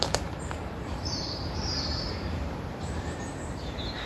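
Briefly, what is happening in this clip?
Many small birds chirping and twittering in short high calls scattered throughout, over a steady low background rumble.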